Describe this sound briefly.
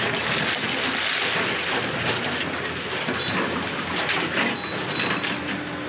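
Heavy diesel engines of a tipper truck and a crawler excavator running steadily, with light rattling and clicks through it.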